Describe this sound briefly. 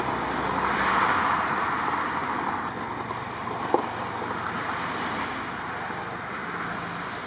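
Land Rover Defender towing a boat trailer, driving slowly over gravel; its engine and tyre noise fade steadily as it moves off.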